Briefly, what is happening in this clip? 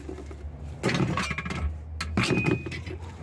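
Gloved hands rummaging through a pile of scrap wire and metal: irregular rustling, scraping and clinking of metal pieces being shifted and pulled out, over a low steady rumble.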